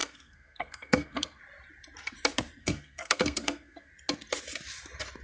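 Irregular small plastic clicks and taps from hands handling a Renault Megane 2 heater blower fan motor and pushing its wiring connector into place. The motor itself does not run.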